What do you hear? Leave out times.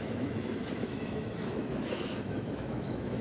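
Long intermodal freight train's double-stack and trailer cars rolling past close by: a steady rumble of steel wheels on rail, with repeated clicks as the wheels cross rail joints.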